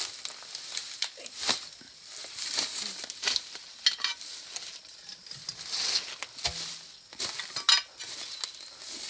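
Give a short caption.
Dry grass and brush rustling and crackling as a woven bamboo back basket is handled.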